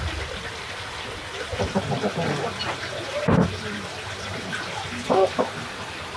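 Wet, squelching handling of raw lamb intestines and caul fat being wound around a skewer by hand. A short, sharp sound stands out a little past halfway, with two shorter, quieter ones near the end.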